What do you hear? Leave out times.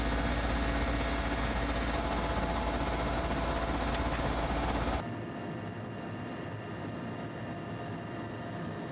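Helicopter cabin noise in flight: steady engine and rotor noise with constant whining tones.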